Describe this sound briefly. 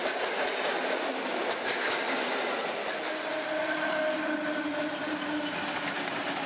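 PKP EN57 electric multiple units passing close by at speed, wheels knocking over the rail joints.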